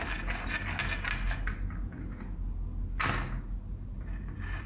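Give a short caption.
Metal clinks and taps of a chrome shower mixer body and an open-end steel spanner against its union nuts and the wall connectors as the nuts are threaded on and tightened, with a few sharper knocks and stretches of denser clattering.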